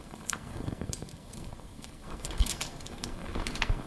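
Light, scattered clicks and taps from DC power-supply cables and their alligator clips being handled and connected to an opened iPhone on a rubber work mat.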